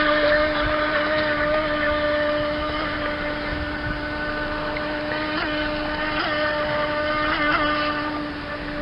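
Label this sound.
RC boat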